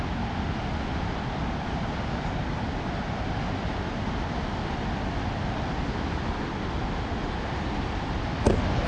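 Steady, deep rush of the Kootenai River pouring over the falls, with one sharp click about three-quarters of the way through.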